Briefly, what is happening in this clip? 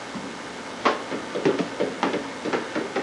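Irregular sharp knocks and taps: two single ones.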